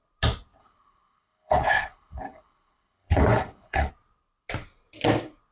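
Kitchen utensils knocking and clattering on a counter: about eight short, irregularly spaced knocks and clicks.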